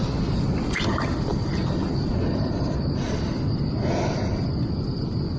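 Crickets trilling steadily at a high pitch over a low background rumble, with a single sharp click about a second in.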